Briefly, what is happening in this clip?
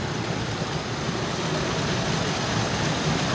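Small waterfall pouring into a rock pool, the water rushing and splashing close by, growing steadily louder.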